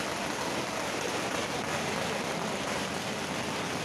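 A long string of firecrackers going off in continuous dense crackling, steady and loud throughout, with no break.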